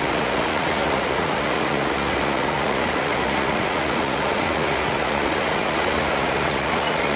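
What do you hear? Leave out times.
Steady railway-yard noise: the constant hum of idling diesel trains under an even hiss.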